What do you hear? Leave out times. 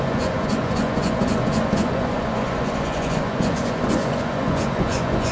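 Colored pencil scratching across paper in quick, repeated shading strokes, faint and continuous.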